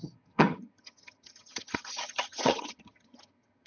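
Crackling, rustling paper-and-card handling noise: a trading-card pack wrapper being torn open and its cards handled. There is a sharp crackle about half a second in and a dense run of crinkles in the middle.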